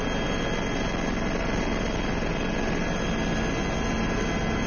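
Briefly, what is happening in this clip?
Aircraft engine noise heard from inside the cabin: a steady, loud rushing drone with constant humming tones that does not change.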